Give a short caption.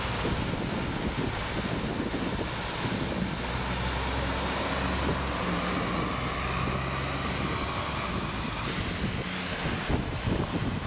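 Cars and a city bus driving through deep floodwater on a street, their tyres throwing up water in a continuous rushing splash.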